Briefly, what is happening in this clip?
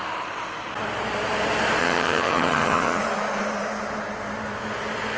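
Autobahn traffic passing at speed: cars and lorries going by one after another, the tyre and wind noise swelling as each passes and fading between, with the low hum of lorry engines.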